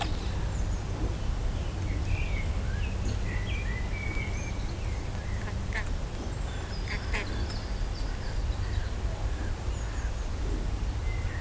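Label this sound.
bird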